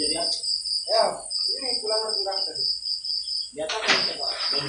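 A steady high-pitched insect trill that stops about three-quarters of the way through, under low murmured voices.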